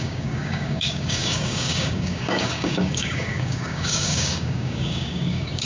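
Eating by hand from ceramic plates: crockery clinks as dishes touch, the loudest about two seconds in with a few lighter ones right after, between the soft sounds of fingers mixing rice and curry and of chewing.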